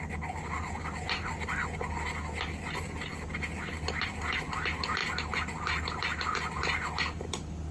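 A small utensil mixing in a small metal bowl: irregular light clicks and taps with soft scraping, coming faster in the middle.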